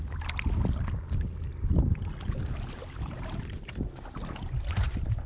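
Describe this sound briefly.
Footsteps walking over a shell-covered beach, with irregular crunching clicks from the shells underfoot, over the wash of small waves lapping at the shore.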